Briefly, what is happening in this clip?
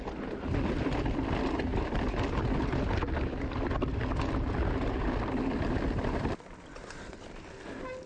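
Mountain bike running fast down a rough trail: wind rushing over the microphone and tyres rumbling on the ground.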